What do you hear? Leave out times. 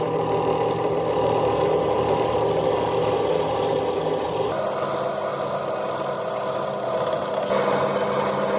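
An angle grinder cuts a steel flat bar.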